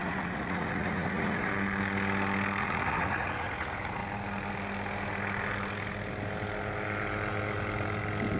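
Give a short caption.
MD 500-series light turbine helicopter hovering and moving slowly.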